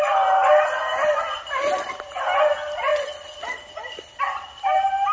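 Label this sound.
dog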